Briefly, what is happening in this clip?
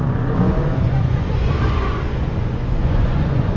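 Engine of the vehicle carrying the camera running steadily as it drives along a street, with constant low road and wind rumble and a slight rise and fall in engine pitch.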